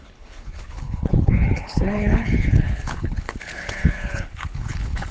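Sheep bleating twice, a longer wavering call followed by a shorter one, over low scuffling as it is handled.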